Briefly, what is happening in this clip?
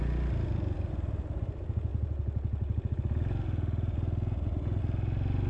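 Stock Yamaha SR400's single-cylinder four-stroke engine running under way on the road.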